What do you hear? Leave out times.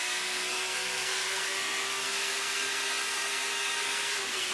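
Single-seater race car engine running at high revs, heard from the onboard camera over wind rush.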